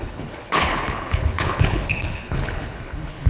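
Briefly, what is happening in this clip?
Badminton play.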